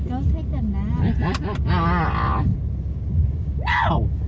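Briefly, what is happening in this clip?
Low steady rumble of a car's engine and road noise heard from inside the cabin, with short bursts of voices, one falling vocal sweep and a few sharp clicks over it.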